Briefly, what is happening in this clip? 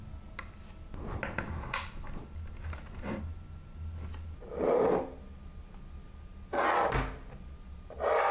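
Small magnetic balls clicking and snapping together as a ball structure is pulled apart and reshaped by hand, with irregular sharp clicks and several longer rattles of balls sliding and clattering against each other.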